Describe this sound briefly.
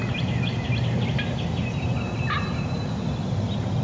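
Eastern wild turkeys calling, with repeated rattling gobbles from the toms.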